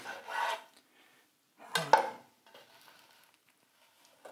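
Kitchen knife crunching through the crisp deep-fried coating of a chicken burger, with crackling scrapes, then a single sharp knock of the blade on a wooden chopping board about two seconds in.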